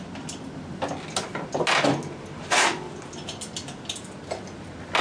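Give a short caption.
Front wheel with its electric hub motor being handled and fitted toward the bike fork: four short scrapes and knocks of metal and rubber, with light ticks in between.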